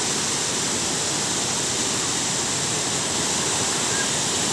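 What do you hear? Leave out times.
Waterfall pouring over rock ledges into a pool: a steady, unbroken rush of falling water.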